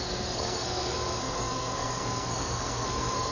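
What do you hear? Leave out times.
Steady drone of running machine-shop machinery: a constant high whine over a broad hiss.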